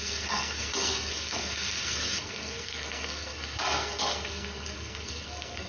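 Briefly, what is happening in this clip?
Cumin, ajwain and crushed garlic sizzling in hot ghee in a small steel tadka ladle, the sizzle fading as it is stirred.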